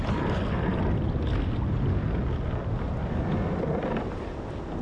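Wind buffeting the microphone over water sloshing around a kayak, with a short sharp knock just before the end.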